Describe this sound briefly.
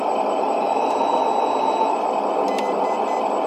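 An HG P411 RC truck's onboard sound module playing a steady simulated engine idle through its small speaker.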